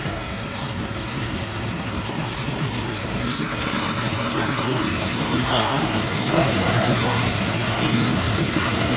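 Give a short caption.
Outdoor ambience.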